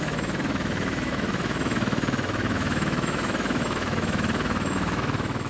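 Helicopter rotor running steadily with a fast, even chop, fading out near the end.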